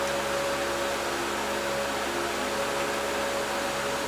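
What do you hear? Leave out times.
A steady, faint electrical hum with several fixed tones over a soft hiss, unchanging throughout.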